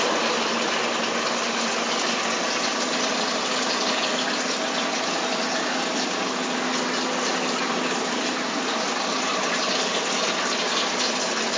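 Dirty rinse water gushing steadily out of a hose into a plastic bucket, on the first rinse of a car's cooling-system flush, with a faint steady hum beneath it.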